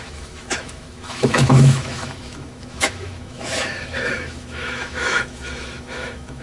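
A man breathing heavily and unevenly in distress, with a louder burst of breath about one and a half seconds in, a sharp click near three seconds, and softer breaths that die away toward the end.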